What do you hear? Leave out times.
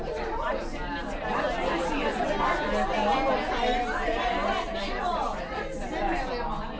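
Many women talking at once in a large room: a steady babble of overlapping conversation.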